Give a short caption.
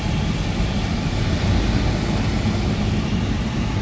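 Automatic car wash machine running.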